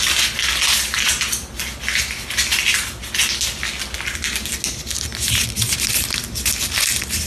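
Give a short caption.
A paper receipt being crumpled and crinkled by hand in quick, irregular crackles, a sound used to call a cat that loves it.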